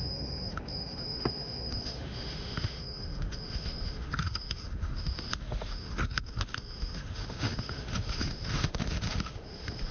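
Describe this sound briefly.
An insect trilling steadily on one high pitch, the trill broken by short regular gaps, over a low rumbling noise.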